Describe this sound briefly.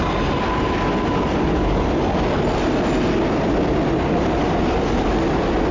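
R142A subway train pulling into the station.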